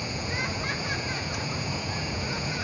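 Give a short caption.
A steady, high drone of insects runs throughout, with small birds giving short chirps now and then.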